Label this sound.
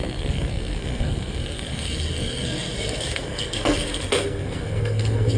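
vehicle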